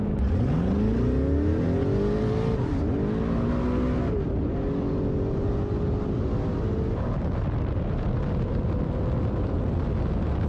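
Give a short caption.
Off-road vehicle engine running hard, revving up and down.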